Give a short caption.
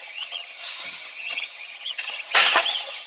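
Young turkeys and hens calling in a run.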